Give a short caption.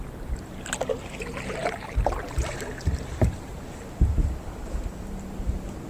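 Canoe paddling: paddle strokes splashing and dripping in the water, with a few light knocks.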